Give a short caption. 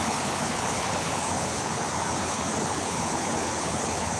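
River water pouring over the full width of a low dam's spillway and churning below it: a steady, loud rushing with no breaks.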